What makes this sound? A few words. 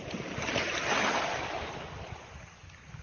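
noise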